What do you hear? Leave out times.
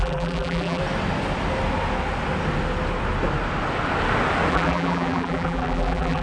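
Street traffic: cars and other vehicles passing over a steady low rumble.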